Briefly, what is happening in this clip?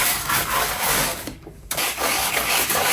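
Plastic-bristled dish brush scrubbing a soapy laptop keyboard: a steady scratchy rubbing.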